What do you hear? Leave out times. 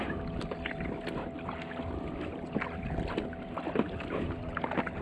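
Water splashing and lapping around an inflatable packraft afloat, with many small irregular knocks and a steady hum underneath.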